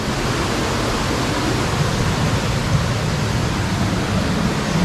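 Water rushing over rocks in a forest stream below a waterfall: a steady rush that grows louder about half a second in.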